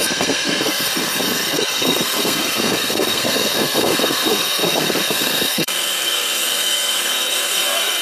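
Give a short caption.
Wood lathe running while a gouge cuts the spinning algarrobo wood.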